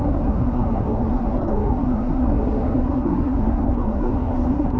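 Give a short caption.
Car driving at steady speed on a paved road, heard from inside the cabin: a steady low rumble of tyres and engine.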